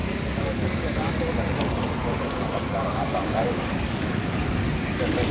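Busy street ambience: steady traffic noise with faint voices of passers-by.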